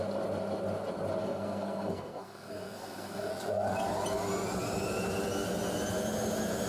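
Vintage 1986 Hotpoint 9530 washing machine running, its motor humming steadily as the drum turns. About two and a half seconds in it drops away briefly, then about a second later the motor starts again with a sudden surge and a whine that rises in pitch as the drum speeds up into a spin between rinses.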